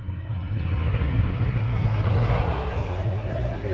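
Twin turbofan engines of a Boeing KC-46 Pegasus tanker at takeoff thrust as it lifts off and climbs away: a steady jet roar with a deep rumble that swells to its loudest about halfway through, then begins to ease.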